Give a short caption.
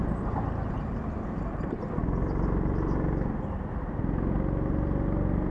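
Go-kart engine running hard through a lap, heard from the kart itself.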